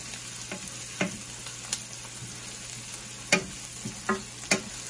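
Chopped onions and green chillies sizzling in oil in a stainless-steel sauté pan, stirred with a wooden spatula that knocks against the pan now and then, the loudest knock about three and a half seconds in.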